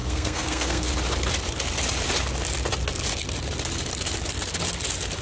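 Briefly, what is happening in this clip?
Dry fallen leaves crackling and crinkling as people seated on them shift and work, irregular little crackles over a steady low rumble.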